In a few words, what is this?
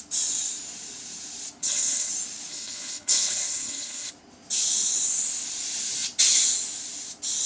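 airbrush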